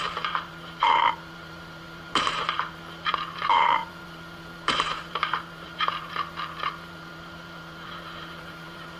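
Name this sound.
parrot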